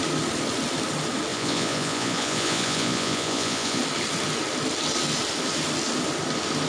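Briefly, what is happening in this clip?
Chicken pieces sizzling in oil on a hot grill pan, a steady hiss.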